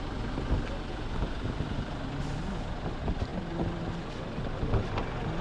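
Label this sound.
vehicle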